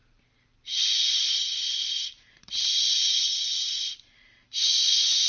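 Three long 'chhh' hisses made with the mouth, imitating a hand shower spraying water. Each lasts about a second and a half, with short pauses between.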